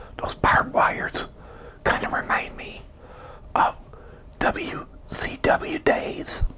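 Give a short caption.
A man whispering indistinctly, in short bursts with pauses between them.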